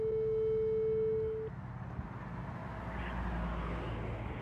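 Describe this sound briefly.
A telephone ringback tone heard through a phone's speaker: a click.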